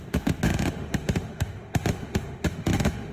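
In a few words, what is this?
fireworks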